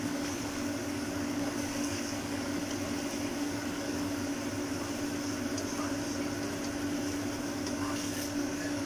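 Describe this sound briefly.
Chicken wings sizzling in a wok over a steady hum.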